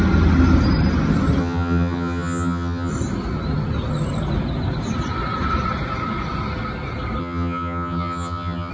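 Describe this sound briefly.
Outdoor ambience.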